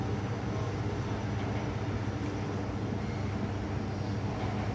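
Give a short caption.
Inside an MTR M-Train electric multiple-unit car running on the line: a steady rumble of wheels on rail, with a hum of several low, even tones from the traction equipment.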